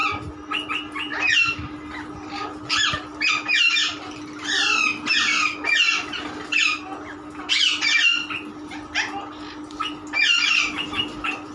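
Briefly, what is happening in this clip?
A flock of sun conures and rose-ringed parakeets squawking.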